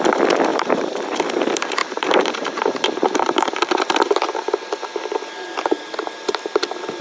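Utility knife blade scraping old silicone sealant off a metal stove-flue flashing around its screws: irregular scratching with many small clicks.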